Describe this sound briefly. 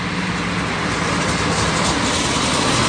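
ČD class 842 diesel railcar coupled to a control trailer passing by. A steady engine drone comes first.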